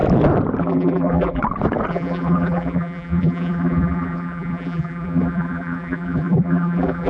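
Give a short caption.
River rapids rushing at the surface.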